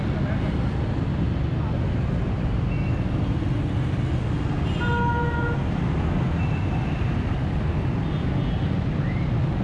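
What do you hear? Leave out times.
A small motorcycle running with steady engine and road noise while riding through city traffic, with surrounding vehicles' horns tooting briefly many times, about a dozen short honks scattered through.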